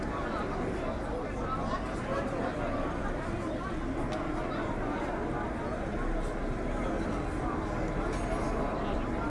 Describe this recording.
essen-steele: straßenfest kaiser-otto-platz